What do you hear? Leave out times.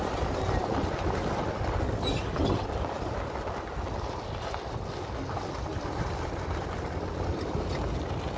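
Wind buffeting the microphone over a steady low vehicle rumble.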